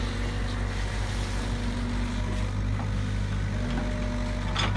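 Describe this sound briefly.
Long-reach excavator's diesel engine running steadily, with a higher hum that comes and goes as the hydraulics move the boom and bucket. Scattered knocks and scrapes come from the bucket digging in the muddy ditch.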